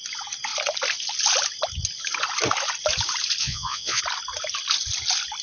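Water trickling and dripping in small irregular splashes.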